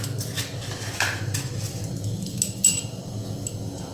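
Bangles on the wrists clinking against each other as the hands work and pat a dough mixture: a string of irregular sharp clicks with a bright ring, the loudest a little before three seconds in.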